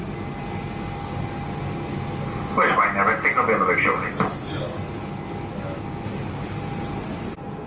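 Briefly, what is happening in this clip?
A 1992 Stock Central line tube train standing at a platform, its equipment giving a steady hum with a thin high tone.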